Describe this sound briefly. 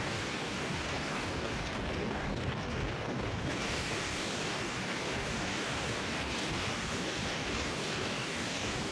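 Heavy wind rush on the microphone of a Yamaha Lander 250 motorcycle at highway speed, about 108 km/h. The wind rush covers any engine sound.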